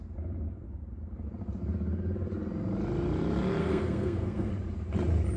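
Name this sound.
motorcycle engine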